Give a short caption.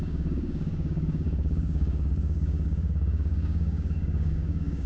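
A motor vehicle engine running close by.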